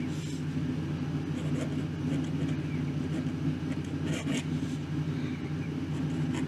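Zebra G steel flex nib in a Jinhao 159 fountain pen scratching across paper in short, irregular strokes as cursive letters are written, the strongest about four seconds in; the nib writes very scratchy. A steady low hum runs underneath.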